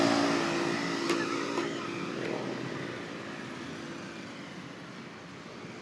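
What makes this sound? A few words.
motor vehicle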